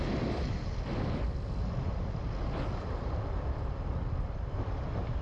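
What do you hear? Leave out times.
A car driving along a road: a steady, loud rumble of road and engine noise, heaviest in the low range.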